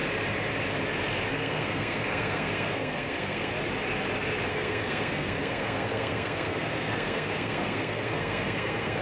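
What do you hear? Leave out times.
Fire truck engine running steadily to power the aerial ladder: a loud, constant mechanical drone with a faint steady whine over it.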